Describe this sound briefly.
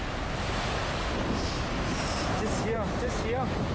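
Steady wind buffeting the microphone over waves breaking and washing up the beach.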